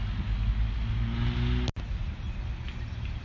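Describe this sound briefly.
A vehicle engine idling.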